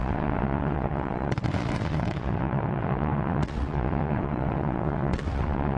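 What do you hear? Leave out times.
Daytime fireworks display.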